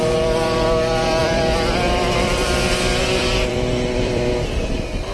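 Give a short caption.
A Solex moped's small two-stroke engine running flat out, heard close up with wind rushing past.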